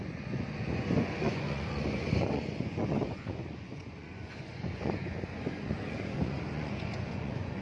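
Wind and handling noise on a phone microphone as it is moved about: an uneven rumble with irregular soft knocks.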